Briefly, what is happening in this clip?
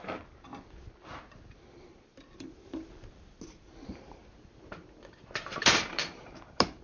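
Hand hammer striking a ball punch and hand fuller set on a 1/8-inch sheet-iron butterfly, backed by a wooden stump, to shape the butterfly's body.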